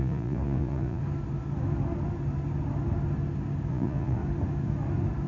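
Heavy diesel machinery running steadily with a low, even hum: a Cat MH3022 wheeled material handler working its grapple over a waste shredder that is running.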